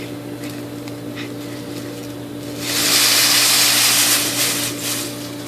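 Dry straw rustling and crackling as a huskimo puppy burrows through a pile of it, with a few faint crackles at first, then loud for a couple of seconds starting about halfway in, and another short burst near the end.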